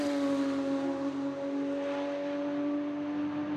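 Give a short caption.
Turbocharged Porsche Type 962/70 flat-six of a 1985 March 85G GTP race car driving on track.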